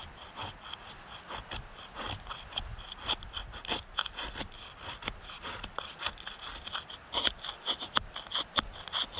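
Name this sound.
knife on wood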